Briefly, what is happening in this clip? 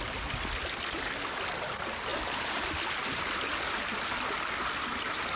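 Rainwater running fast along a street gutter.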